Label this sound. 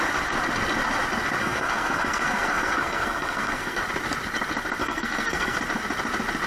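toboggan sled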